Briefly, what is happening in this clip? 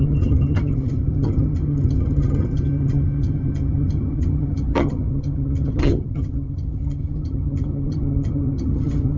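Helsinki tram running with a steady low rumble.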